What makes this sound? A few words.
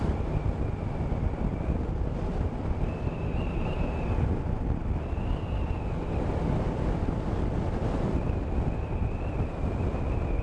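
wind noise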